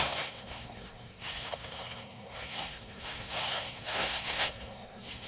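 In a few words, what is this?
plastic bag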